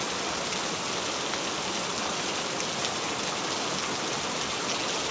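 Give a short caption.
Steady rain sound: an even hiss with faint ticks of drops.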